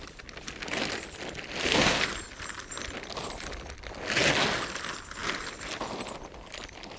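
Tent fabric rustling and flapping as it is shaken out and dragged flat over grass, in several swishing rushes; the loudest come about two seconds and four and a half seconds in.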